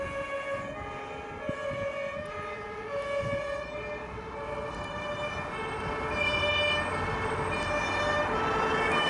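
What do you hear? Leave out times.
Fire engine's two-tone siren alternating high and low.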